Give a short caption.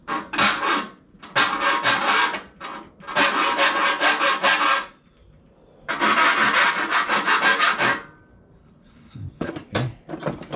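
Hand file rasping back and forth on the steel edge of a bicycle fender patch piece, trimming it to fit snugly before welding.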